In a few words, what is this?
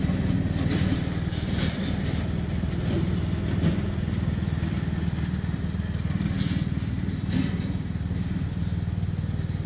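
riding lawn mower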